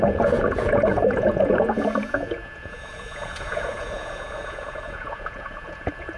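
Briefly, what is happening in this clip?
Scuba divers breathing through regulators underwater.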